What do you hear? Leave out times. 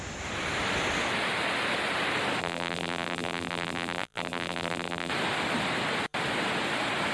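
Muddy floodwater of a swollen mountain stream rushing steadily in a dense, even wash of noise.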